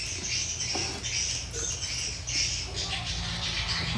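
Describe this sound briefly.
Dense, high-pitched chirping of many small birds.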